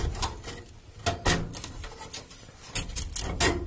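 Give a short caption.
Irregular clicks, knocks and scraping as a graphics card is worked down into the PCIe slot of a motherboard inside a PC case.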